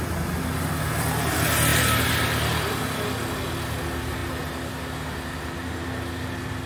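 Street traffic: a motor vehicle passes close by, loudest about one and a half seconds in, then fades away under a steady hum of traffic.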